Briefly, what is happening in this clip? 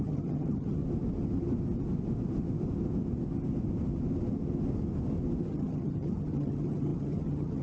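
Brooks River rushing over rapids: a steady, even low roar of moving water.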